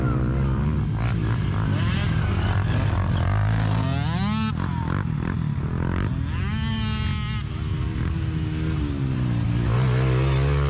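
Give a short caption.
Youth race quads' engines revving hard and easing off as the ATVs pass one after another, their pitch climbing and dropping over and over.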